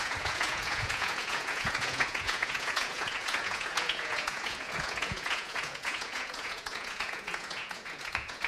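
Audience applauding, many hands clapping in a dense patter that slowly eases off and dies away near the end.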